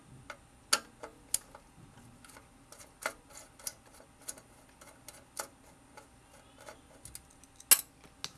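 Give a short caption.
Screwdriver backing out the screws that hold a monitor's power supply board to its sheet-metal chassis.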